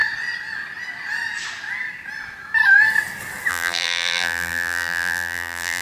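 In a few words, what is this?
goat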